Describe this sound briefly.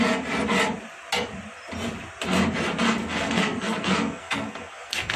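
Flat hand file rasping across the lead lugs of battery plates in a jig, in three spells of quick back-and-forth strokes. The filing roughens and trims the lug sides so they seat in the comb and the solder grips firmly.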